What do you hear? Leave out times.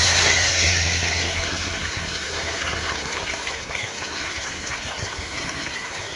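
Floodwater running over a street, with wind buffeting the microphone.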